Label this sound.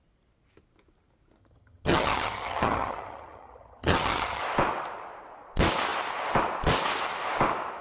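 gunshot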